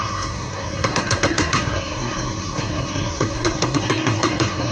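A spoon stirring a thick milk and cornstarch mixture in a stainless steel pot, knocking against the pot's sides in runs of quick clicks: one run about a second in and another past the middle.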